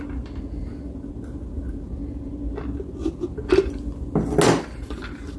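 Hands working a loose plastic fitting and nut on a powder coating hopper: scattered small clicks and knocks, with one louder short clatter just before four and a half seconds in, over a low steady hum.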